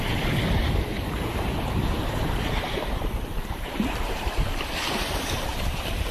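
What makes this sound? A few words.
wind and waves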